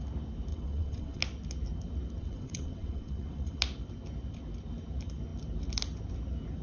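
Sugar glider cracking and chewing seeds from its dish: small nibbling clicks with three sharp crunches, about two seconds apart, over a faint low hum.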